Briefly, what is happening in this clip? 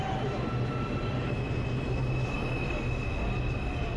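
NYC Subway R142 train pulling out along the platform, with a steady loud rumble of wheels on rail.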